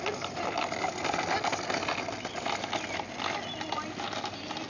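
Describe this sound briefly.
Kick scooter's small wheels rolling over asphalt, with a dense, continuous rattle and clicking.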